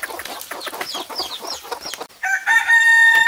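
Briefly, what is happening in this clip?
Chickens clucking in a fast, busy run of short calls.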